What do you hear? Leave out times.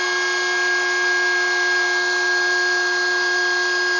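Greenworks 1600 PSI electric pressure washer running as its trigger is pulled and released, its motor whine rising in pitch as it spins up each time, with spray hiss. It runs in spells.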